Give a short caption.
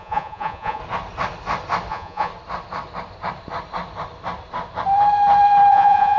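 Manning Wardle six-coupled saddle tank steam locomotive hauling a freight train, its exhaust beats in an even rhythm that grows louder as it approaches.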